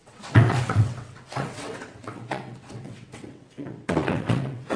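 Hard plastic knocks and clatter as a lawnmower's grass collection box is handled and fitted onto the back of the mower, the loudest knock about half a second in, with several more spaced through the rest.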